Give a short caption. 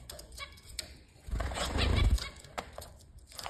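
Zebra finches in a cage giving short calls and pecking at food, with small clicks throughout.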